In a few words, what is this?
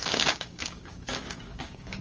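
foil wrapper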